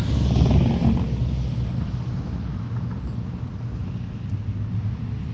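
Road traffic: a vehicle passes, loudest about half a second in, over a steady low engine and tyre hum.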